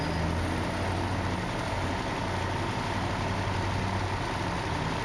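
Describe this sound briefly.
Diesel engines of fire trucks running close by as the trucks pull away, a loud, steady low engine sound whose pitch rises and shifts a few times as they accelerate.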